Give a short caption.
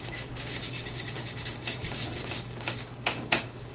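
Small bristle brush scrubbing flux cleaner over freshly soldered connector joints on a circuit board.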